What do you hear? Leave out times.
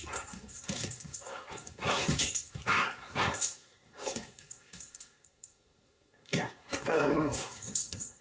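Dog barking in bouts while play-fighting with a cat, with several loud barks in quick succession and a few quiet spells in between.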